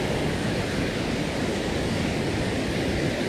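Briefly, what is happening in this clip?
Water pouring over a stream weir: a loud, steady rush.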